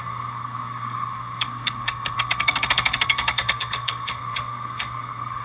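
Apple Watch Taptic Engine tapping out the Breathe app's inhale cue: a run of sharp ticks that speed up into a rapid rattle, then slow and stop, about three and a half seconds long. A faint steady whine and hum sit underneath.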